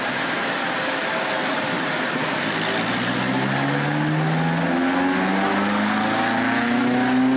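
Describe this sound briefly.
Ford Escort RS2000's 16-valve four-cylinder engine on individual GSXR motorcycle throttle bodies, pulling under load on a rolling road.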